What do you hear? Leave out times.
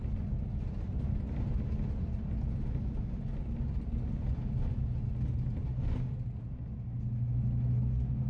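City bus heard from inside its cabin while driving: a steady running drone with road noise.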